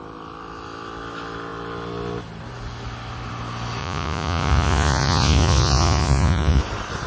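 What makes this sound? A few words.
motor vehicle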